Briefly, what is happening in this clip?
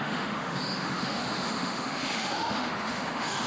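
HPI Savage XS electric RC monster truck on a 2S LiPo driving over grass and pavement.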